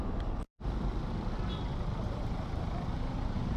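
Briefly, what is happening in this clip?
Honda Dio 110 cc single-cylinder scooter engine running while riding, mixed with wind and road noise on the action-camera mic.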